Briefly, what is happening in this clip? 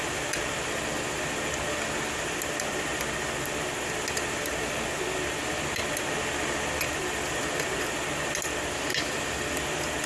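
Small, sharp metal clicks, irregularly spaced, as a hook pick works the pin stacks of a six-pin key-in-knob lock cylinder held under a tension wrench during single-pin picking.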